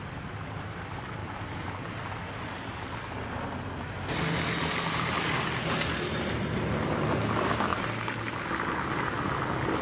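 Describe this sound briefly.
City street traffic: vehicle engines running and cars passing.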